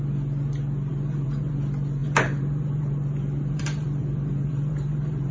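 A serving plate set down on a wooden table: one sharp knock about two seconds in, then a few fainter clicks, over a steady low hum.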